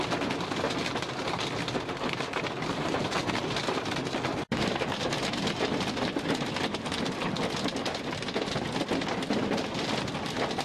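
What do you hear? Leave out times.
Heavy rain pelting down in a steady, dense hiss, heard first from inside a vehicle and later in the open field.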